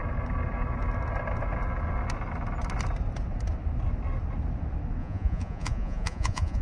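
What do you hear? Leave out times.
Mooring ropes creaking under strain, over a steady low rumble.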